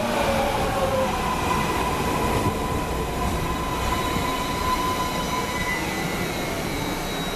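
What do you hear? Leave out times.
MARTA rapid-transit train braking into an underground station.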